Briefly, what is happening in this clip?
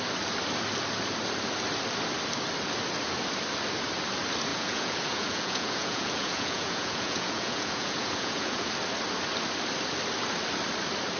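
Creek water rushing steadily, an even hiss with no breaks.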